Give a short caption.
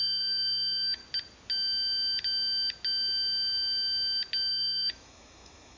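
Continuity-tester beep from a meter clipped across the terminals of a 1930 Philco power switch, sounding as the switch's contacts close and cutting out when they open.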